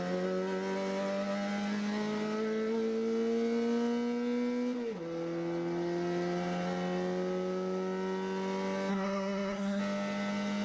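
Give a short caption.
Race car engine heard from inside the cockpit, pulling hard and climbing steadily in pitch.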